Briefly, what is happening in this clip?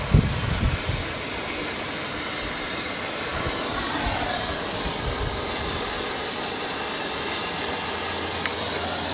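Gas torch flame hissing steadily while heating metal.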